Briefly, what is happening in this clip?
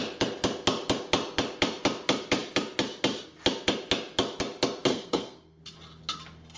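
Small hammer tapping lightly and rapidly on thin tin-plate, a tin toy body held against the curved back of an adjustable wrench, to beat out a dent.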